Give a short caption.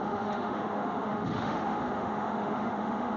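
Steady machine hum in the room.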